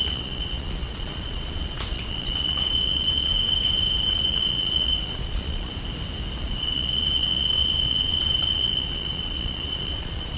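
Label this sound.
cricket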